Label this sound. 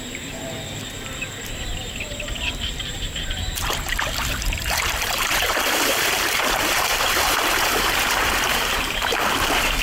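wading water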